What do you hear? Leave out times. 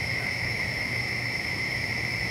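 Night chorus of crickets trilling steadily.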